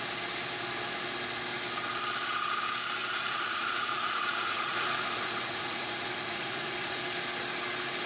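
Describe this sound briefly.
Small lathe running steadily while a cutting tool turns down the ferrule end of a pool cue shaft, with two passes of a high-pitched cutting sound.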